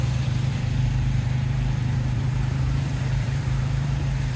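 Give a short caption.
Tuk-tuk's small motorbike engine running at a steady drone, with tyres hissing on the wet road.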